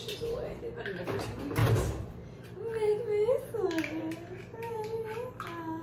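Young women's voices, drawn out and sliding in pitch in the second half, with one sharp, loud thump about one and a half seconds in.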